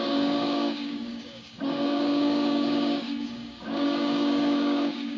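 Norfolk & Western J-class No. 611 steam locomotive's chime whistle blowing three blasts, each a little over a second long, with several pitches sounding together.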